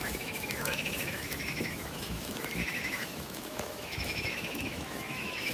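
A flock of sheep bleating, short calls about once a second, over scattered crisp clicks of grass being cropped as they graze.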